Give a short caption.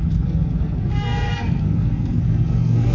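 Car engine and road noise heard from inside the moving car's cabin.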